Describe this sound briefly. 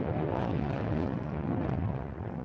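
Lockheed Martin F-35A Lightning II's single Pratt & Whitney F135 turbofan during a display flight.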